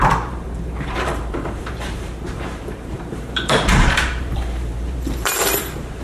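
A front door being opened and then shut with a knock about three and a half seconds in, followed about five and a half seconds in by a set of keys tossed onto a hard countertop with a brief jangle.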